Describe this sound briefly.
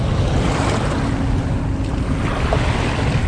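Wind buffeting the microphone over small waves lapping on a pebble shoreline.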